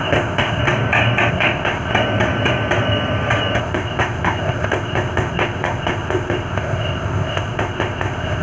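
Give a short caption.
Paintbrush stippling thick texture paint onto a wooden speaker box.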